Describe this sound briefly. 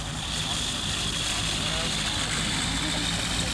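Light aircraft engines at an airfield.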